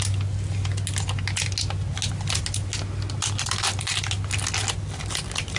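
Small clear plastic toy packet crinkling and crackling in the fingers as it is picked at and pulled open, in many small irregular crackles.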